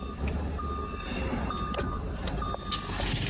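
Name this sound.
car warning chime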